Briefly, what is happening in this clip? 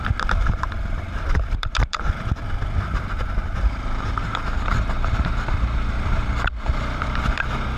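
Dirt bike engine running while riding a rough dirt trail, with heavy wind buffeting on the microphone and frequent sharp knocks and rattles from the bike going over the ground.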